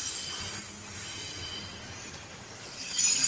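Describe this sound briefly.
CSX double-stack intermodal freight train rolling past at close range, its wheels squealing in several high, shifting metallic tones over a steady low rumble.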